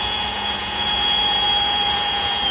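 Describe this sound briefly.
Cordless drill running with a small bit, drilling a pilot hole through the steel body of a 60-series Land Cruiser.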